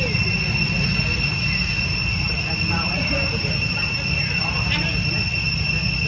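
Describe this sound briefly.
Steady outdoor background: a constant high-pitched whine over a low rumble, with faint scattered chirps.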